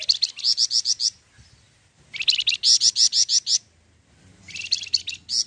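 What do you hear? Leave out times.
A caged flamboyan songbird singing at full volume.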